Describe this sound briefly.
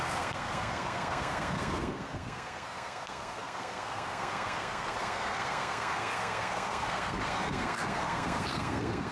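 Wind rumbling on the microphone over a steady outdoor hiss, with no speech.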